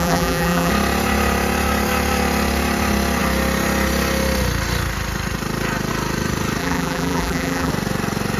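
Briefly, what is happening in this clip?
A motorcycle engine idling steadily.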